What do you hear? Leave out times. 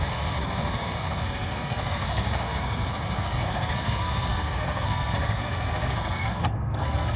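Cordless drill spinning a cotton buffing wheel to polish an aluminium wheel lip with metal polish.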